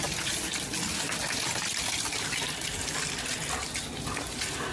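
Footsteps squelching through deep, wet mud: a string of irregular soft, wet sucking clicks.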